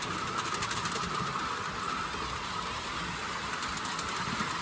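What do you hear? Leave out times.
Steam hissing steadily from a live-steam miniature Pacific locomotive.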